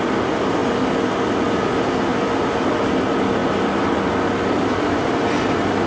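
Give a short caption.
Steady machinery drone of a bronze foundry: an even, loud rush with a couple of steady hum tones running under it, unchanging while molten bronze is poured into the moulds.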